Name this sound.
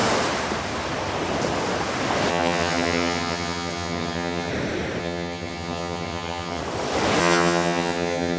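sea waves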